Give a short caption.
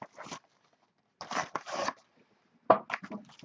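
Sealed trading card boxes being opened by hand: wrapping and cardboard tearing and rustling in short, irregular bursts.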